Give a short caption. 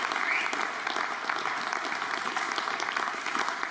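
Audience applauding, the clapping slowly thinning out and growing quieter.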